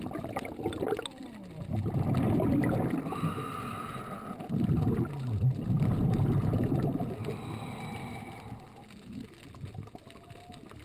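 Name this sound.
water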